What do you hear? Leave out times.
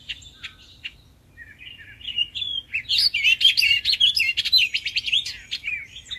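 Several songbirds singing together in a spring dawn chorus: overlapping short phrases throughout.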